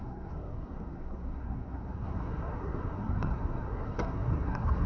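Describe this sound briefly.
Tennis balls struck by rackets during doubles play: a few sharp pops.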